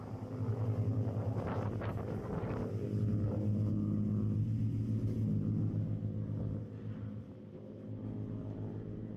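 Pilot boat's engine running steadily at speed, with water splashing against its hull and wake about one to two seconds in. The engine fades near the end as the boat pulls away.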